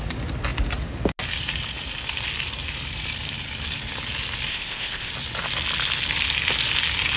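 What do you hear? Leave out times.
Sliced onion and carrot frying in a frypan over a wood fire, a steady sizzle.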